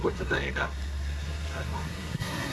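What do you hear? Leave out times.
Low, steady rumble of a vehicle engine running.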